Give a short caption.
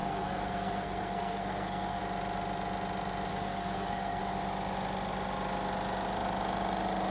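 Mercedes Actros 2543 truck's 12.8-litre straight-six diesel idling steadily.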